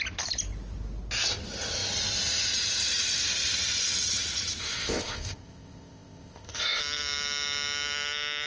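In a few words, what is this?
chirps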